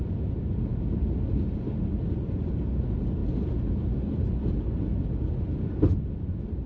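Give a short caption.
Steady road noise inside a car cruising on a highway: an even low rumble of tyres and engine.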